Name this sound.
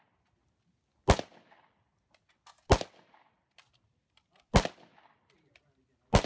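gunshot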